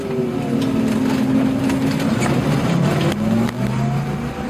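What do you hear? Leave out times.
A bus engine heard from the driver's cab, its pitch rising and falling with the throttle, with a couple of sharp knocks along the way.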